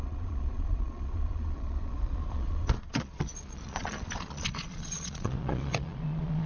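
Steady low road rumble inside a moving truck's cab, which cuts off about three seconds in. Then keys jangle and sharp clicks come as the truck's door is opened, and near the end a steady low hum runs for about two seconds while the truck is filled with diesel.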